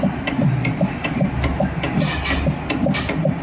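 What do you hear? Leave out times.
Automatic soldering machine at work.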